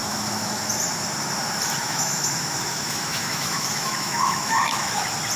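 Steady high-pitched insect chorus, with a couple of faint short calls about four and a half seconds in.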